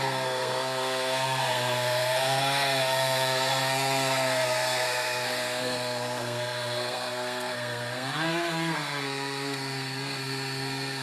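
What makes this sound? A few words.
power tool engine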